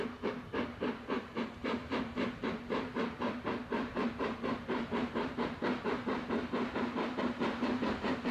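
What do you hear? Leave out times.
Steam locomotive starting away under power.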